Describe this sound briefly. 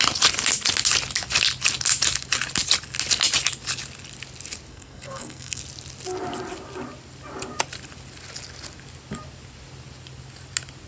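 Slime being squeezed and pressed by hand into foam beads, sprinkles and sequins.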